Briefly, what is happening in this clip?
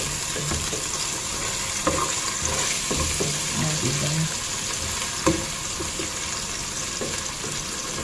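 Meat and onions sizzling as they brown in a stockpot, with a spatula stirring and now and then knocking against the pot.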